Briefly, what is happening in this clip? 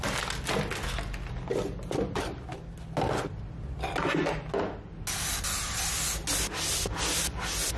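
Knocks and clatter of tea boxes and packets being handled in a wooden kitchen drawer.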